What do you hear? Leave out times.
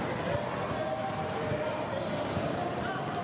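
Basketball game sounds in a gym: a ball dribbling on the hardwood court and players and onlookers calling out, all echoing in the hall.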